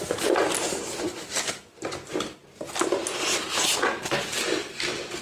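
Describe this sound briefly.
Crinkling and rustling of paper and plastic packaging being handled, in two long spells with a quieter stretch of small handling sounds between.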